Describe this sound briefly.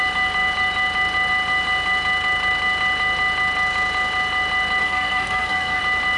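Level-crossing warning bells ringing in a rapid, steady pattern while the half-barriers are down, warning of an approaching train.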